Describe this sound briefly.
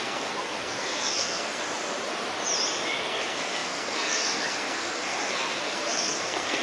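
Outdoor ambience: a steady hiss.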